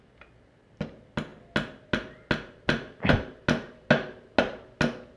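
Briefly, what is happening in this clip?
Rubber mallet tapping the steel hooked spanner wrench from a Bafang BBS02 kit, tightening the locking ring that holds the mid-drive motor on the bottom bracket.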